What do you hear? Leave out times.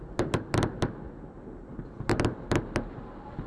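Aerial firework shells bursting in the finale of a fireworks show: dozens of sharp bangs and cracks at irregular intervals, some coming in quick clusters.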